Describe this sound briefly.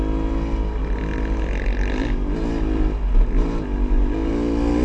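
Honda CR500 two-stroke single-cylinder dirt bike engine revving up through the gears and dropping back again and again while riding.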